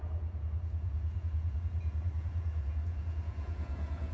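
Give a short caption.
CSX freight train passing close by.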